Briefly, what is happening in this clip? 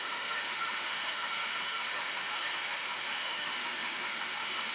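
Concrete block making machine running with a loud, steady mechanical din.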